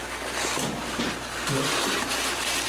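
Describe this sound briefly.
Paper towel crinkling and rubbing as it wipes rubber grease out of a steering box's seal bore.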